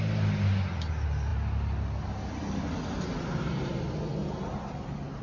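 Low rumble of a motor vehicle's engine. Its pitch drops about half a second in, and it then fades slowly.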